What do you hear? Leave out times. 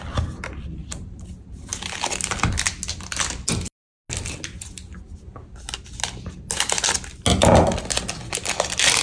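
A foil trading-card booster pack being torn open and crinkled in the hand, heard as a few spells of tearing and rustling.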